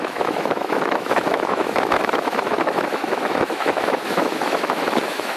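Fishing boat under way at sea: its engine runs steadily under a dense, crackling noise of wind buffeting the microphone.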